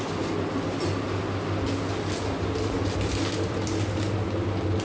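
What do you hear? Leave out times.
Crinkling and clicking of an Oreo biscuit packet's foil-lined wrapper as it is torn open and handled, with biscuits dropped into a steel mixer jar. Under it runs a steady low mechanical hum.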